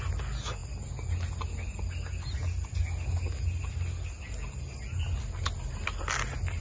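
Close-up eating sounds: chewing and lip smacks over grilled food from a bamboo skewer, with a few short sharp clicks near the end, over a steady low rumble.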